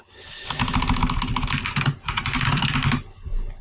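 Typing on a computer keyboard: a quick, dense run of keystrokes starting a little before a second in and lasting about two and a half seconds.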